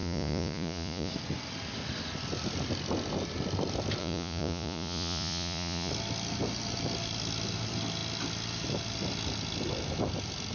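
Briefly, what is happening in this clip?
Diesel farm tractor engine running steadily.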